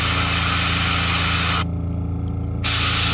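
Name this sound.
airbrush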